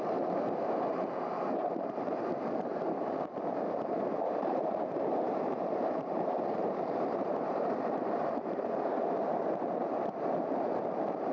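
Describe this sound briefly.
Steady wind rush and engine noise from a Honda CBR250R motorcycle being ridden, heard as a constant dense rumble that never lets up.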